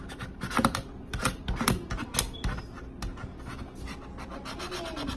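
Plastic decal scraper rubbing quickly back and forth over transfer tape on a clear water bottle, a fast run of scratchy strokes, pressing a vinyl decal onto the bottle. A few louder knocks sound about 0.5 and 1.5 seconds in.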